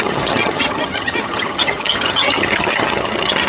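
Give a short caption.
Small cage birds chirping and fluttering.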